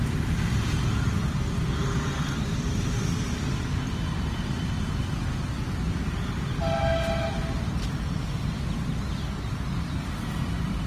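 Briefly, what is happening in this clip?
Steady low rumble of distant road traffic.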